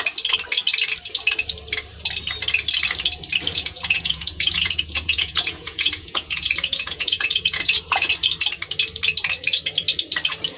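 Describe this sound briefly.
A hand squeezing and beating a thin gram-flour, curd and water batter in a steel pot, breaking up lumps. It makes a steady wet sloshing and squelching, full of fast small splashy clicks.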